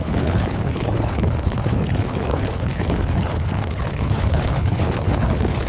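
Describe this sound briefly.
Outboard-powered boats running at speed on the water: a loud, steady engine drone mixed with rushing water and wind buffeting the microphone.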